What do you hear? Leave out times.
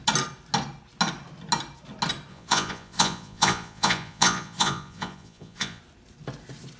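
Old steel C-clamps being tightened by hand on a glued-up wooden block.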